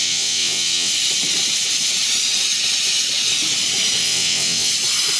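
Small narrow-gauge steam locomotive hissing steam steadily. About five seconds in the hiss broadens as the engine starts to move off with its cylinder drain cocks blowing steam.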